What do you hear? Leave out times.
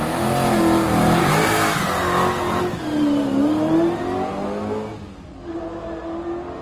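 Rover SD1 rally car's engine revving hard as it pulls away from a standing start, the pitch climbing and falling back several times through the gear changes.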